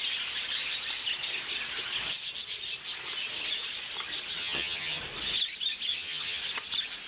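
A flock of budgerigars chattering: continuous, dense, rapid chirps and warbles.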